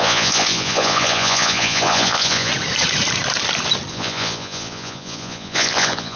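Irregular small splashes and trickling water with scattered clicks and crackles, and a stronger cluster of them near the end: a hooked snakehead (haruan) being fought in shallow, weedy water.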